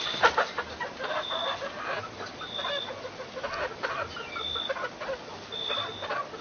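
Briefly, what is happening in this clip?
A flock of young pearl-grey Italian chickens clucking and chirping softly as they settle on a perch to roost for the night.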